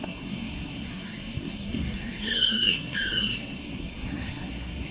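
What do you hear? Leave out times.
Rose-ringed parakeets calling.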